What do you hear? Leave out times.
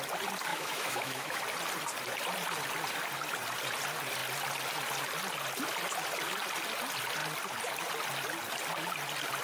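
Steady, unbroken running-water noise, like a flowing stream, with a faint wavering low hum beneath it.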